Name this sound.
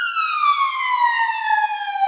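siren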